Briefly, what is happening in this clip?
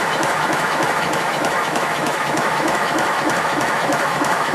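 5-inch gauge model of the locomotive Lion running on a rolling road on compressed air: quick, even exhaust beats from the cylinders with mechanical clatter from the motion.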